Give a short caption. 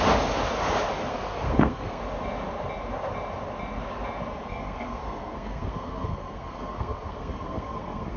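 E217-series 15-car electric commuter train passing close by: a steady wheel-on-rail rumble with rapid clickety-clack over the rail joints.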